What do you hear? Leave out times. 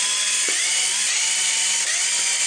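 A countersink cutter spinning in a milling machine chamfers the bolt holes of a hand-held aluminium part, chattering with short, repeated rising squeals over a low steady hum.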